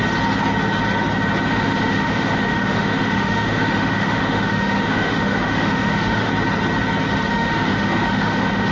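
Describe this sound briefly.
John Deere 5055D diesel tractor running steadily, driving a John Deere 348 square baler. Several steady high whining tones sit over the engine's drone.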